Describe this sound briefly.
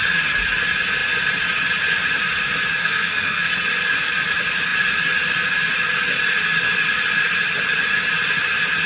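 Small battery-powered facial cleansing brush running against the skin, a steady buzzing whine that holds the same pitch throughout.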